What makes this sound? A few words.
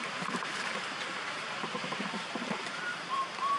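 animal call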